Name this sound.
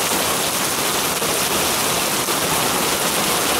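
rain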